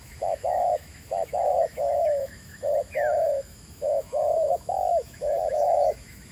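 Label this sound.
dove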